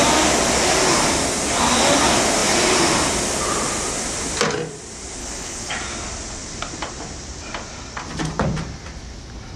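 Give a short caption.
Concept2 indoor rower's air-resistance flywheel whooshing loudly, rising and falling in pitch with each stroke.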